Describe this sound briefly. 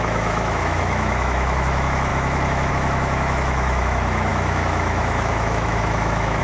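Eicher three-cylinder air-cooled diesel engine driving a generator, running steadily.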